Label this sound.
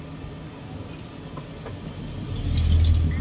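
vehicle interior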